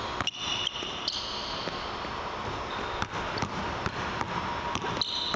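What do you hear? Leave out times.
Basketball dribbled rapidly and steadily on a hardwood gym floor, a quick regular run of bounces, with brief high sneaker squeaks now and then.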